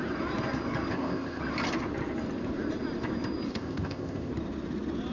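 Ridable miniature train rolling along the track: a steady low rumble of wheels on rail with a few light clicks.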